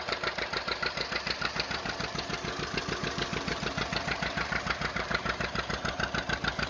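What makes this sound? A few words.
tractor engine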